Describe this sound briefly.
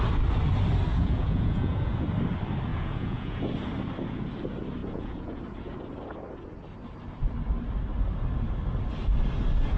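City street traffic: car engines and tyres on the road, with wind buffeting the microphone in a low rumble. The sound fades for a while.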